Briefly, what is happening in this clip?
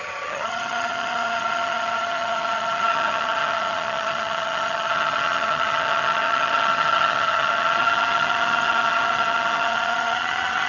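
FPV quadcopter's electric motors and propellers whining in flight.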